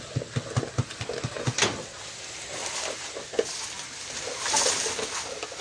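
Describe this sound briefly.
A goat eating feed from a feeder.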